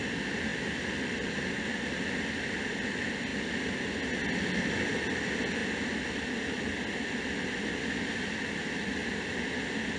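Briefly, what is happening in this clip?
Hyosung GD250N single-cylinder motorcycle cruising steadily, its engine drone mixed with heavy wind and road rush on the camera, held at an even speed throughout.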